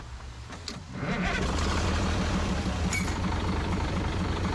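Caterpillar 977 crawler loader's diesel engine started: a click about half a second in, then the engine catches and settles into a loud, steady run with an even low pulse.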